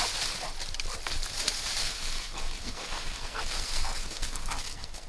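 Dogs pushing through a pile of dry cut branches and dead leaves: a steady rustle with many sharp twig crackles and snaps, and a dog whining briefly a few times.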